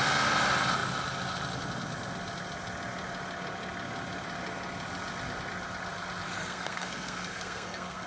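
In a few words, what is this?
SUV engine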